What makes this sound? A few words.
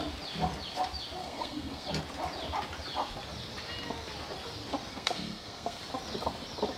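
rooster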